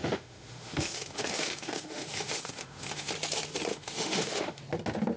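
Rustling and crinkling of plastic, with scattered clicks and knocks, as bait is handled out of a cool box.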